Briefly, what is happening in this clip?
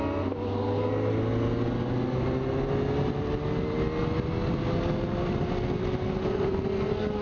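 Kawasaki Z motorcycle engine being ridden at road speed.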